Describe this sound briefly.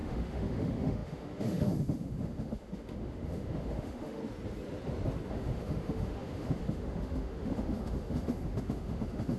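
Mumbai suburban local train, an electric multiple unit, running along the line, heard from aboard: a steady, loud rumble with the clatter of wheels over the rail joints.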